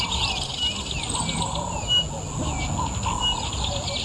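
A chorus of wild birds calling, with many short overlapping chirps and whistles throughout.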